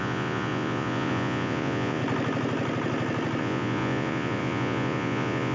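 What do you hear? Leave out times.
R-180 single-cylinder water-cooled diesel engine hand-cranked to a start.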